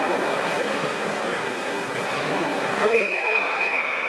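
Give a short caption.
Echoing din of a pool hall with splashing water and players' voices.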